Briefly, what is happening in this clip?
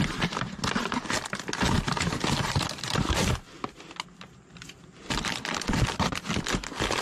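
A stiff cardboard ice cream box being torn open by hand: ripping and crackling card, with the plastic wrappers of the bars inside crinkling.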